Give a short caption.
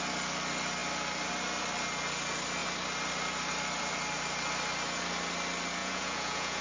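Mobile band sawmill running steadily on its engine while the band blade saws lengthwise through a squared oak beam.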